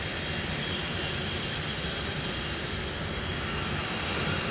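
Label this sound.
jet engine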